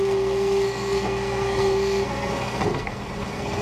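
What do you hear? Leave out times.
New Holland 170S skid steer's diesel engine running under load while pushing and lifting snow, heard from the operator's seat.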